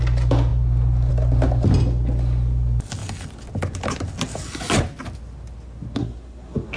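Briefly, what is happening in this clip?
Hands handling and taking apart an Ableton Push 2 controller.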